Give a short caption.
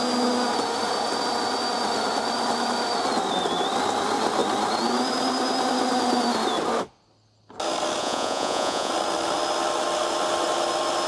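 Oregon 40V battery chainsaw's electric motor running with a high whine while cutting through logs, the pitch wavering and dipping now and then.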